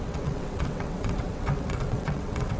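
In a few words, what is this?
computer mouse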